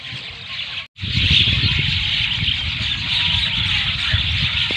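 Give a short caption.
A flock of common mynas chattering on the ground, a dense, unbroken mass of overlapping calls, with a low rumble beneath.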